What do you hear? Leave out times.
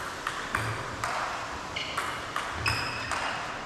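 Table tennis rally: a string of sharp clicks as the ball is struck by the bats and bounces on the table, heavy topspin strokes answered by long-range chops from a Curl P4 long-pips rubber. A few heavier thuds stand out, along with some short high ringing tones.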